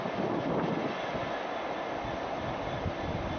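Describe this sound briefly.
Freightliner Class 66 diesel-electric locomotive (EMD two-stroke V12) running at low speed as it approaches with a train of wagons.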